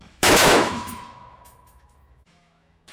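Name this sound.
rifle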